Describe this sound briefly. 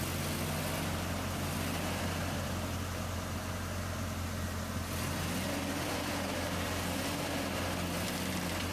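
Engine of a lifted 1985 Toyota 4x4 pickup crawling up a steep mud slope under load.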